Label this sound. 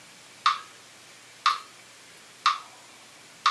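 metronome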